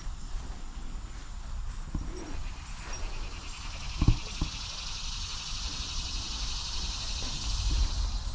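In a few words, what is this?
insects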